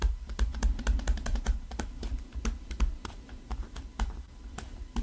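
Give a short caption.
Stylus tapping and scratching on a tablet screen as words are hand-written.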